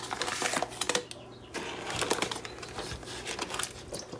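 Crinkling and clicking of a plastic vacuum-seal bag of frozen pork chops as it is handled and pushed down into a pot of water, in two spells with a short lull about one and a half seconds in.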